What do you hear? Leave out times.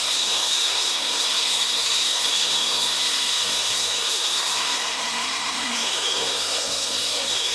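Parrot AR.Drone quadcopter's four geared electric motors and propellers running, a steady high whine.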